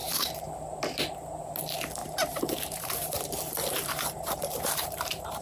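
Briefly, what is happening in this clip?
Thin plastic slime pot being squeezed and pressed by hand as thick slime is pushed out of it, giving irregular sharp crackles and clicks with sticky popping from the slime.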